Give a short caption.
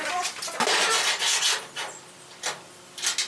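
Metal clinking and clattering as hinge hardware is handled against a steel garage-door section.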